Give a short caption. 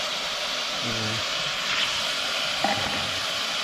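Pressure cooker venting steam through its lifted weight valve.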